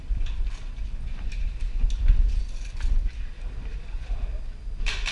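Footsteps on a debris-strewn floor, with scattered clicks and a steady low rumble. Near the end comes a quick burst of about five airsoft gun shots.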